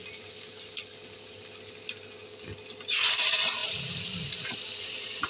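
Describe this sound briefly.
Besan-battered fish pieces deep-frying in a pan of hot oil, a steady sizzle with constant small crackles.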